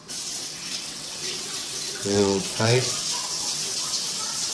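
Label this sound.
running water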